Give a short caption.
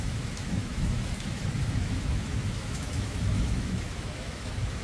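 Steady rain falling during a thunderstorm.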